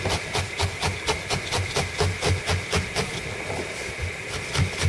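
A felting needle stabbing repeatedly into a ball of wool roving as it is felted and shaped: faint, soft pokes at about five a second, stopping about three seconds in.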